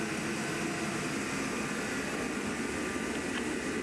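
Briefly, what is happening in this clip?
Steady mechanical drone, like a running fan or heater motor.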